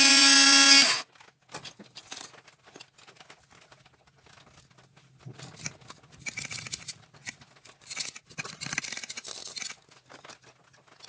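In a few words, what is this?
drill press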